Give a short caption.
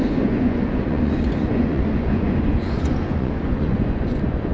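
River current rushing steadily around a wading angler, a constant low rumble.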